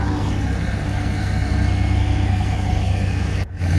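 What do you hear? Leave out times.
Crawler bulldozer's diesel engine running steadily, a deep continuous hum.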